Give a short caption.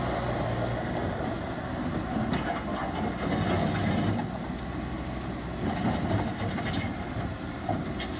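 John Deere 260 skid steer's diesel engine idling steadily.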